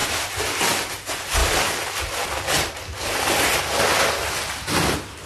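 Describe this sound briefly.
Wrapping on a soft package rustling and crinkling steadily as it is pulled open by hand.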